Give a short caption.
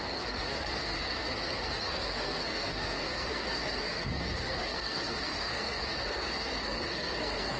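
Steady chorus of calling insects: a continuous high trill layered with a very fast, very high pulsing.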